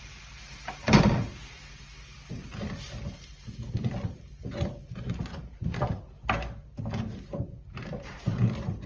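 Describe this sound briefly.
Kitchen handling sounds.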